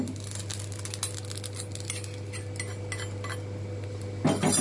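Steel spoon scraping and clinking in an iron kadai as dry-roasted carom seeds (ajwain) are stirred and tipped out, with small crackling clicks from the seeds, the sign that they are roasted. A louder metal clatter comes near the end.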